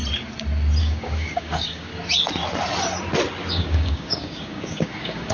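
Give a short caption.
Small birds chirping now and then.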